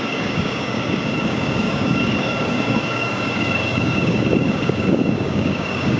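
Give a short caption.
Electric passenger trains running past on the track: a rumble of wheels on rail with a steady high whine over it.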